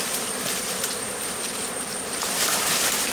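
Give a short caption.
A swarm of wild honeybees buzzing steadily around their comb as it is cut from a bush.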